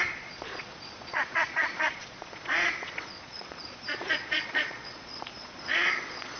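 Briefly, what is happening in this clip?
Mother duck quacking over and over as she leads her ducklings, in single quacks and quick runs of four or five.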